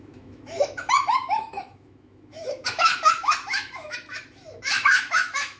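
A young boy laughing hard in three bouts of rapid, breathy giggles.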